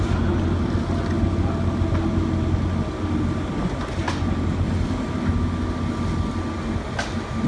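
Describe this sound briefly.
Concrete pump truck's diesel engine running steadily under load as concrete is pumped through the placement hose, a loud continuous low drone, with a few scattered knocks.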